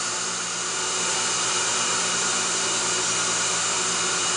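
Themac toolpost grinder running at speed with a steady high-pitched whine, while the Clausing lathe turns the three-jaw chuck under power feed. The grinding wheel is in light contact with only one jaw per revolution, which shows the taper is being ground out toward concentric.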